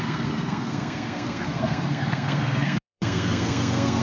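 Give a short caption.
Steady outdoor background noise with a low rumble.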